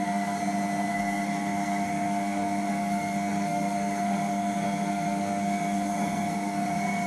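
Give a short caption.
Beko WMP511 washing machine in its final spin (800 rpm), the drum turning at a steady high speed with a constant motor hum and whine.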